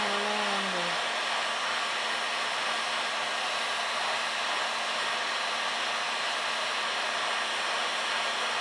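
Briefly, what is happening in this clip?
Electric heat gun blowing a steady rush of hot air onto a brake disc bolt to soften its Loctite threadlocker.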